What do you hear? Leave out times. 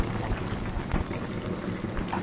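A thick vegetable curry bubbling in an aluminium karahi.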